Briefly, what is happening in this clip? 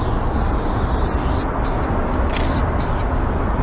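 Aerosol spray paint can hissing in bursts as a tag is sprayed.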